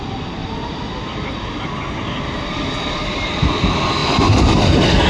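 A tram approaching on the street, its running noise growing louder and reaching a loud low rumble about three and a half seconds in.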